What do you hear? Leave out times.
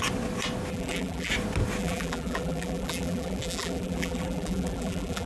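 Irregular small clicks, snaps and light taps of a Sony DSC-W830 compact camera's metal and plastic casing parts being pried apart and handled, with a faint steady hum underneath.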